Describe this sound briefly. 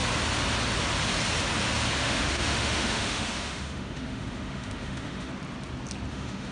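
Steady rain falling on wet pavement and the street.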